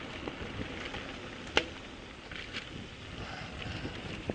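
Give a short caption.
Mountain bike rolling down a rough dirt and gravel trail: the tyres crunch over stones and wind buffets the microphone. The bike gives a few sharp clacks and rattles as it jolts over rocks.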